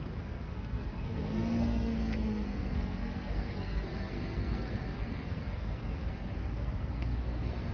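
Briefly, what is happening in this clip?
Street traffic on a wet road.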